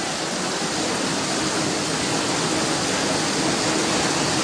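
Steady, unbroken rush of torrential typhoon rain and fast-flowing floodwater surging down the street.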